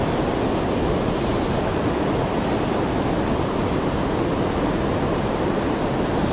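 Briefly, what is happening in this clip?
Steady rush of flowing river water, with water spilling over a low weir.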